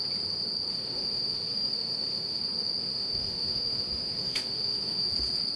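Crickets trilling in the night air: one steady, unbroken high-pitched note, with a faint tap about four and a half seconds in.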